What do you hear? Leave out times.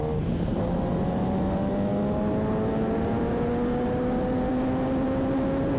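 Sport motorcycle engine pulling under acceleration with heavy wind rush.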